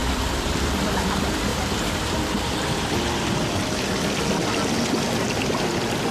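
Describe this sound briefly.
Shallow river water rushing and splashing over rocks, a steady even rush.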